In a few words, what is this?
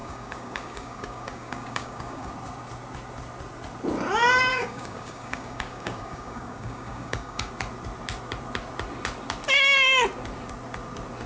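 cat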